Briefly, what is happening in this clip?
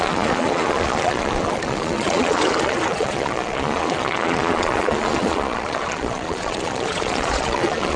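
Sea waves washing onto the shore.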